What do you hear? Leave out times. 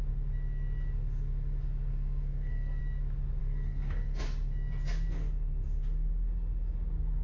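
Large diesel engine running steadily.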